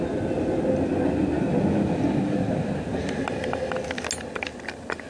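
Freight train cars rolling past, a steady low rumble that fades over the first three seconds. It is followed by a string of sharp clicks and knocks, the loudest about four seconds in.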